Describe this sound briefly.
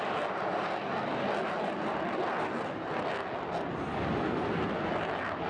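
F/A-18 Hornet fighter jet flying by, its twin jet engines making a steady, loud rushing noise.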